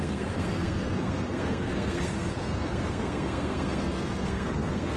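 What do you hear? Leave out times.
Loaded coal hopper cars of a long freight train rolling past in a steady rumble and clatter of wheels on rail. A few brief high-pitched wheel squeals come through.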